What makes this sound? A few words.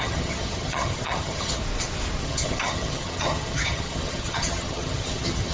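hand handling hardware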